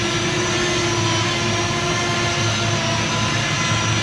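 Fimi X8 Mini quadcopter's propellers humming steadily as it descends to land on automatic return-to-home, a whine of several steady pitches that stays even throughout.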